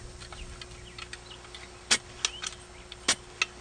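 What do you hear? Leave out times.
Sharp knocks of a long-handled digging tool working the soil.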